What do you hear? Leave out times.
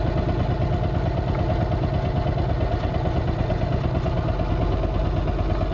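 Small fishing boat's engine running steadily with an even, rapid firing rhythm.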